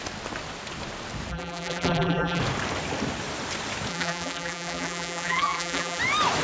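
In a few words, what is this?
rain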